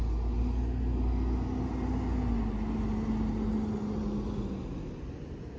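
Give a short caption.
A motor vehicle's engine running with a low rumble. Its tone holds.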